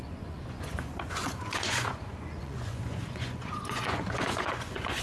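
Paper and a printed shopping bag crinkling and rustling as the bag is rummaged through and a paper offering packet is pulled out, in two bouts of handling about half a second in and again near the end, over a low room hum.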